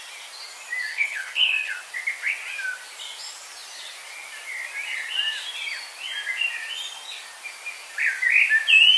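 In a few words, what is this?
bird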